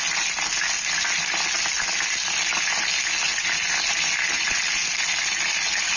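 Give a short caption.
Cornstarch-coated chicken wings sizzling in hot oil in a wok: a steady hiss with fine crackling.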